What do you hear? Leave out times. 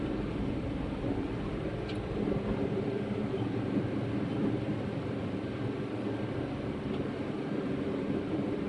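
A steady low drone that holds its level throughout, with no distinct knocks or breaks.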